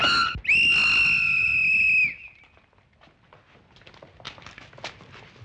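A whistle blown shrilly: one last short toot, then a single long steady blast that stops a little over two seconds in. After it come faint scuffing footsteps on cobblestones.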